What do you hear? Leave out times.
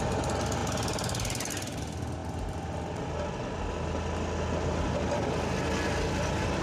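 A two-wheeler's engine runs steadily as it rides a rough gravel dirt track, with road and wind noise. Other vehicles pass close by, including a car and a scooter.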